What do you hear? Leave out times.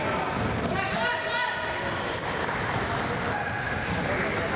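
Basketball game in a large, echoing gym: the ball bounces, sneakers squeak in short high chirps on the court, and players and spectators call out.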